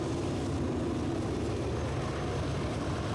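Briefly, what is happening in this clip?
A CSX freight train's diesel locomotive horn sounds the grade-crossing signal, long, long, short, long, over the low rumble of the approaching locomotives' diesel engines. After the last blast the locomotives pass, and a string of covered hopper cars rolls by with a steady rumble and wheel clatter.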